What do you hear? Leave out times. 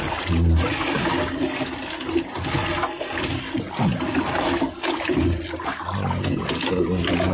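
Wet gill net being hauled by hand over the side of a small wooden outrigger boat, water trickling and splashing off the mesh.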